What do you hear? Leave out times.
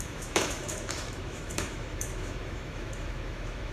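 A puppy playing with a tennis-ball toy on a hardwood floor: a few sharp knocks as the toy strikes the floor.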